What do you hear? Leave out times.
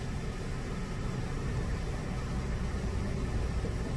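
Truck engine and road noise heard from inside the cab while cruising on the highway.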